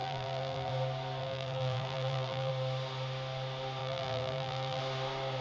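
Ferrari F60 Formula One car's 2.4-litre V8 idling steadily in the pit garage, holding one even pitch with no revving.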